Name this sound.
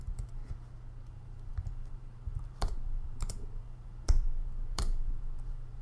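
keyboard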